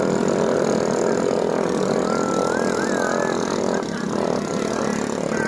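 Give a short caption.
Small ketinting longtail boat engines of the 13–18 hp class running at race speed: a loud, steady engine drone.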